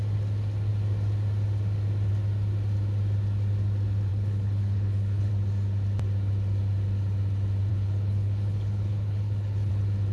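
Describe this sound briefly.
Cessna 182G's six-cylinder Continental O-470 piston engine and propeller running in flight, heard from inside the cockpit as a steady low drone.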